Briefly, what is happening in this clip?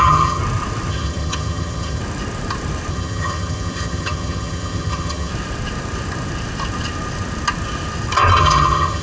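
Tennis balls being struck by rackets and bouncing on the clay court.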